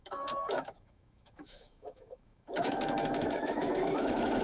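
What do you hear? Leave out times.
Electric sewing machine stitching a seam.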